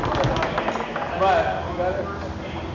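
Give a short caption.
Foosball ball and rods knocking during fast play on a foosball table.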